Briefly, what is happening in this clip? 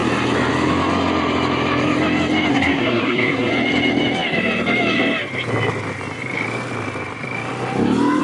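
Side-by-side UTV engine running under way at steady revs.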